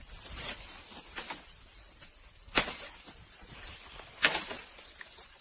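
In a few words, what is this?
axe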